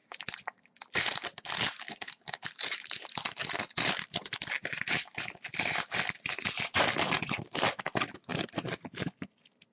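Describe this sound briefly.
A hockey card pack's wrapper being torn open and crinkled in the hands.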